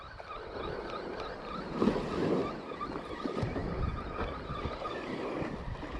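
Small surf waves washing onto a sandy beach, with wind on the microphone and a spinning reel being cranked to wind in a small fish.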